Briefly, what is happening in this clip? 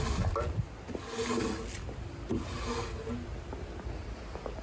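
A squeegee dragged in repeated strokes across a soaked rug, scraping and swishing dirty soapy water off the pile, with brief squeaks of the blade among the strokes.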